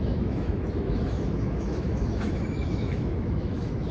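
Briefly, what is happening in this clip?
Outdoor street ambience: a steady low rumble, with birds chirping faintly now and then.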